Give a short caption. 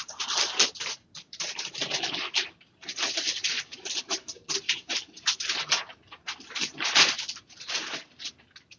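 Large sheets of flip-chart paper being lifted and turned over one after another, rustling in irregular bursts with short pauses between them.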